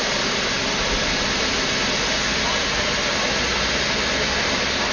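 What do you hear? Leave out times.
Standing steam locomotive blowing off steam from its safety valve.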